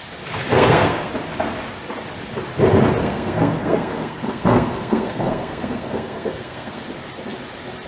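Thunder and rain: three loud rolls of thunder about one, three and four-and-a-half seconds in over steady rain, the rumbling slowly dying away to the hiss of rain.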